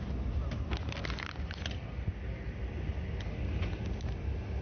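Steady low rumble in the cabin of a Boeing 717-200 rolling slowly on the ground with its jet engines running. Scraping and clicks from the phone being handled against the window come between about one and two seconds in.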